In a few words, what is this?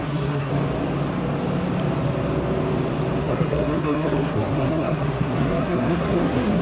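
crane engine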